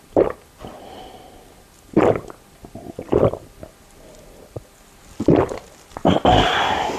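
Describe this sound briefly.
Person drinking water from a glass.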